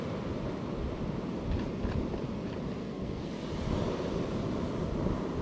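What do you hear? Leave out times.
Wind buffeting the microphone over the steady wash of surf breaking on the beach.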